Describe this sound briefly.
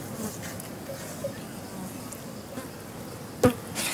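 A hand mixing rice in a metal bowl.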